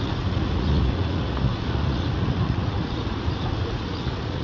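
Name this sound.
convertible roof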